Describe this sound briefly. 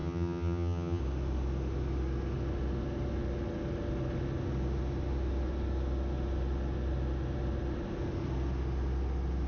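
Camper drivetrain running steadily in gear, its driveshaft and right rear hub turning fast with the brake rotor spinning free of its wheel, making a continuous hum.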